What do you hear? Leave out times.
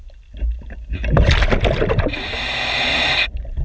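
Underwater sound of a diver cleaning a boat's propeller.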